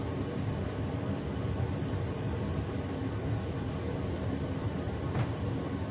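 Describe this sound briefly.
Steady sizzle and bubbling on a gas stove: an omelette frying in plenty of oil over a low flame.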